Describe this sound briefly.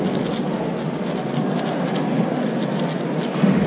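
Rapid plastic clicking of a MoFangGe Shadow M 6x6 speedcube as its layers are turned fast, over steady background noise.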